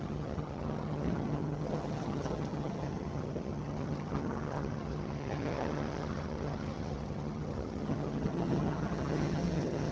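Sea waves washing and surging, with wind buffeting the microphone; the wash swells louder about eight seconds in.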